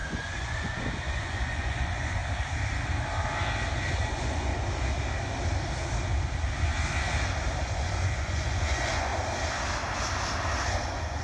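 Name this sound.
jet airliner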